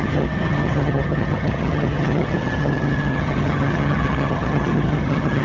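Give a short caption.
Cruiser motorcycle's engine running steadily at cruising speed, with wind rushing over the microphone.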